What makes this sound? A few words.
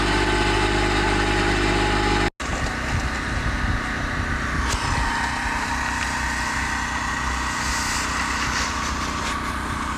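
engine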